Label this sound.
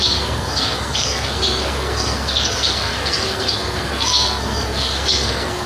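bird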